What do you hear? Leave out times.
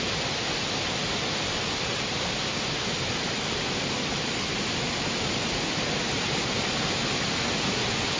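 Waterfall: water falling and splashing in a steady, unbroken rush.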